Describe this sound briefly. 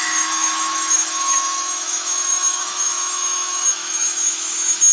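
Spindle motor of a homemade CNC router running steadily with a high whine while a 2 mm three-flute cutter engraves wood. Lower humming tones from the machine shift pitch a few times as it moves.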